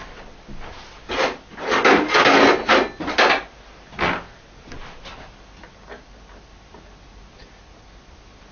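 Hand tools being picked up and handled on a wooden workbench: a quick run of knocks and clatters about one and a half to three and a half seconds in, then a few lighter clicks.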